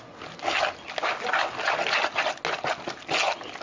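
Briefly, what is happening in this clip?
Metal spoon stirring and scraping through thick shrimp-and-spring-onion flour batter in a plastic bowl: irregular clicks, scrapes and wet slaps of the batter.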